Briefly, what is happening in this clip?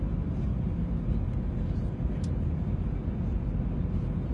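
Airliner cabin noise heard from inside the plane: a loud, steady low rumble of engines and rushing air, with a faint steady hum.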